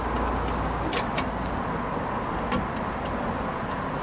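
Three light plastic clicks over a steady low hum: a new plastic retaining clip being pressed into the car's door glass at the window-regulator rail.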